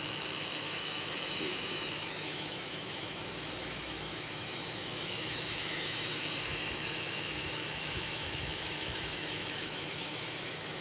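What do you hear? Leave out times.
Steady hiss of background room noise, unchanging throughout.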